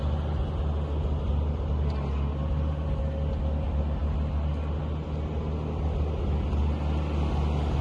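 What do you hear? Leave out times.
International 656 Hydro tractor's six-cylinder gasoline engine running steadily as the tractor drives slowly on gravel.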